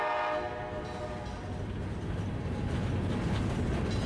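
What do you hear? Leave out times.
Freight locomotive horn sounding three chord blasts.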